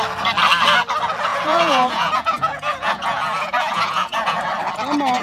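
A flock of Pilgrim geese honking and chattering continuously, many calls overlapping, with a few louder, clearer honks standing out.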